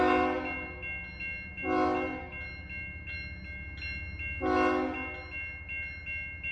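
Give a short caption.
Diesel locomotive air horn sounding several tones at once, in a series of blasts.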